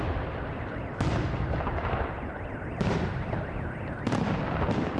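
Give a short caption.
Fireworks display.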